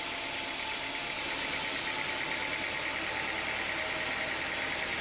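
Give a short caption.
Band sawmill running and sawing a teak log into slabs: a loud, steady machine noise of the blade cutting through the wood.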